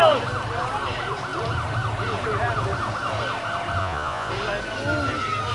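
Police car siren going in a rapid yelp, switching near the end to a slow wail that falls in pitch. Voices are shouting in the first moment.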